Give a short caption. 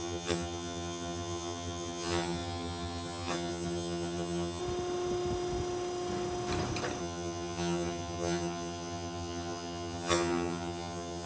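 Vicon vertical Pittsburgh seam closer running as it closes the Pittsburgh seam on a sheet-metal duct: a steady motor hum with a handful of sharp metal clicks.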